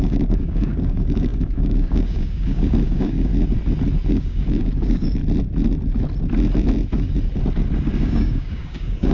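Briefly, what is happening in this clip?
Wind buffeting the microphone of a camera carried on a mountain bike, over the continuous rumble and rattle of the bike rolling along a trail.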